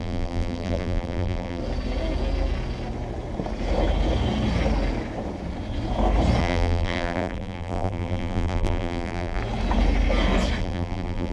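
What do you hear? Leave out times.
Jeep TJ engine running at a low, steady crawl while the tyres grind over rock, with several knocks and scrapes along the way.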